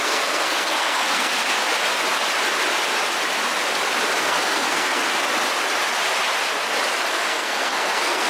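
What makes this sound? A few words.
water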